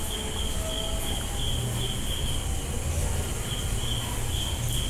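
High-pitched chirping in short, regular pulses, about two or three a second, over a low steady hum.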